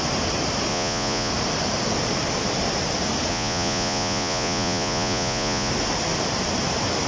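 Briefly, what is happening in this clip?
Wachirathan Waterfall's tall cascade falling onto rocks: a steady, unbroken rush of water.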